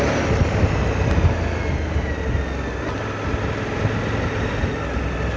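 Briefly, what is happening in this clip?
Suzuki V-Strom motorcycle engine running at road speed, mixed with wind noise on the mic.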